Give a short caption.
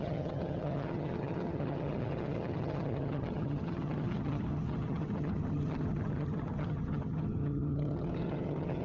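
Motorcycle engine running at cruising speed, heard from on the bike, with steady wind and road rush.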